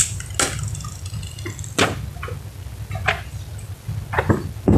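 Sparse, irregular clicks and taps, about six of them, as a Huawei Y6P smartphone is handled and its screen and case are touched with fingernails. The loudest clicks come just after the start and near the end.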